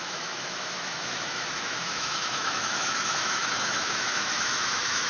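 Prewar Marx 999 O-gauge electric toy locomotive running at half power on three-rail track, pulling ten tin lithographed cars: a steady motor whine with the rattle of wheels on the rails, growing louder about two seconds in.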